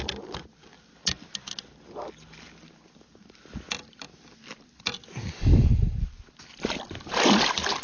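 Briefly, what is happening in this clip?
Water splashing and sloshing at the side of a small boat as a wels catfish is grabbed by the jaw and landed by hand.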